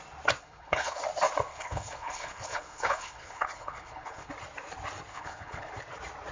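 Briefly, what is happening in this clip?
Thin wooden dowel rolling pin rolling and rubbing over a flour-dusted wooden board as egg-noodle dough is pressed flat, in irregular back-and-forth strokes with short pauses.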